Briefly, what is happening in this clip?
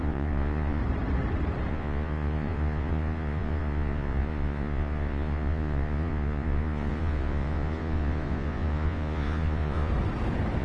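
Steady city road traffic: a continuous rumble of passing cars with no single vehicle standing out.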